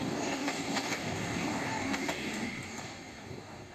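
A train rolling along the track: a loud rumble with sharp clicks of wheels over rail joints, easing off over the last second or so.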